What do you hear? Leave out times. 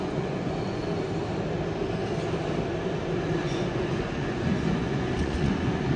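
Inside an R188 subway car running through a tunnel.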